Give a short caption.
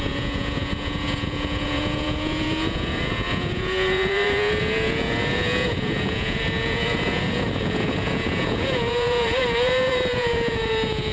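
Inline-four 600cc supersport motorcycle engine heard onboard at high revs, its pitch climbing and falling with the throttle through corners, wind rushing over the microphone.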